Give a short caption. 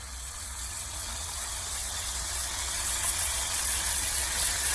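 Liquid nitrogen being poured from a stainless steel flask onto lead airgun pellets in a small cup, hissing steadily as it boils off on the warmer metal. The hiss grows gradually louder.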